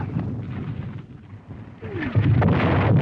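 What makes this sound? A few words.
explosion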